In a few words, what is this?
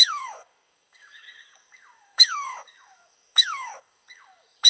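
animal call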